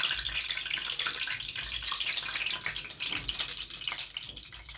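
Hot cooking oil sizzling and crackling in a metal pot on a gas burner as it is ladled in, dying down near the end.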